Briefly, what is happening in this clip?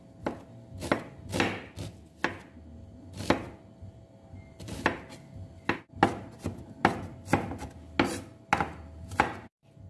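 Kitchen knife slicing shallots on a wooden cutting board.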